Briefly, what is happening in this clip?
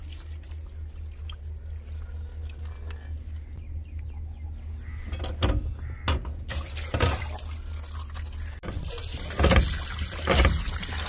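Tap water pouring into a steel bowl as fish pieces are rinsed and rubbed by hand, splashing.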